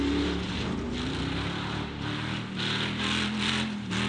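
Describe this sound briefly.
Off-road race truck's engine revving hard and easing off again and again as it is driven flat out on grass, its pitch sweeping up on each acceleration.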